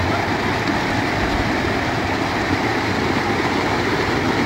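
A rocky mountain stream rushing steadily over a small cascade.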